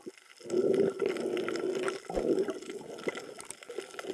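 Water gurgling and sloshing around an underwater camera as a diver moves, with scattered small clicks; it starts up about a second in.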